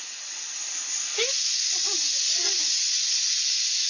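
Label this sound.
pressure cooker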